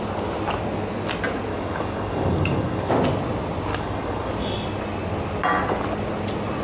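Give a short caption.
Close-miked hand-eating sounds: rice and curry being mixed and chewed, with many small wet clicks.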